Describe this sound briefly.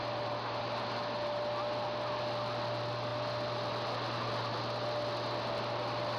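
Motor of a rigid inflatable boat running steadily under way, with wind and water rushing past the hull.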